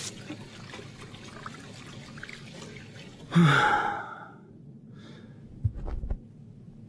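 Bathroom tap running into cupped hands, loud for the first half-second and then a steadier trickle. About three and a half seconds in comes a louder splash with a breathy sigh, then a few soft knocks near the end.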